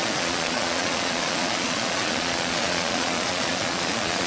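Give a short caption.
Mountain stream cascading over boulders in small falls.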